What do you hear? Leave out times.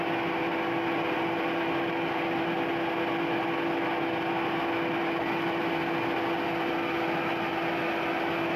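Ryobi RBDS4601G belt and disc sander running steadily just after start-up, a steady motor hum with belt noise, with an oak block lying on the moving belt.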